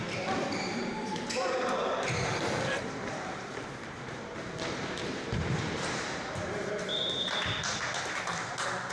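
Futsal match sounds in a large sports hall: players' voices calling out and the thuds of the ball being kicked, with a run of sharp knocks near the end.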